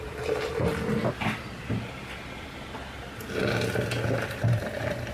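Just-boiled water poured from an electric kettle into a stainless steel French press, a steady splashing fill starting about three seconds in. A few knocks and clicks come before the pour.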